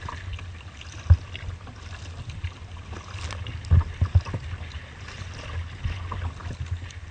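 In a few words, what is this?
wind noise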